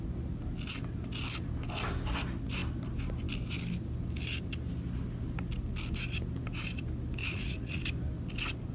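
Metal vegetable peeler scraping strips off a raw carrot: short rasping strokes repeated unevenly, about two a second.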